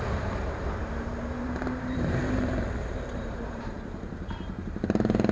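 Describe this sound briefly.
Motorcycle engine heard from on the bike, its revs rising and falling again and again in stop-and-go riding, over surrounding traffic noise.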